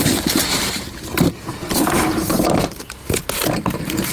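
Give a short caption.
Crinkling and rustling of a package wrapped in shiny packing tape being handled in gloved hands, with many sharp crackles and clicks.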